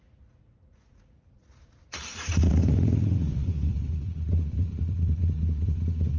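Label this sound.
motorcycle exhaust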